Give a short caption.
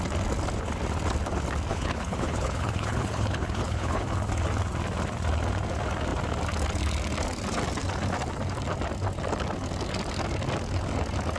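Harley-Davidson Fat Bob 114's Milwaukee-Eight V-twin, fitted with an S&S cam and S&S exhaust, running steadily at road speed, with wind rushing over the microphone.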